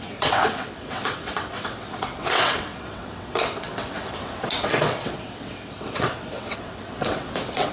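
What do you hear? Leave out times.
Irregular clicks and taps of a screwdriver and small screws being handled and driven in while a DJ controller's case is screwed back together.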